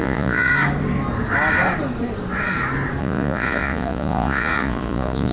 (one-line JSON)
{"title": "Banganga Tank, Malabar Hill, Mumbai, Maharashtra, Inde - Brahmins at work around the tank", "date": "2015-10-07 12:47:00", "latitude": "18.95", "longitude": "72.79", "altitude": "11", "timezone": "Asia/Kolkata"}